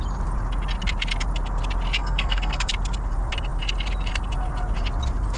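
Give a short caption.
Scattered light clicks and clinks of steel carport tubing, brackets and bolts being handled and fitted together by hand, over a steady low rumble.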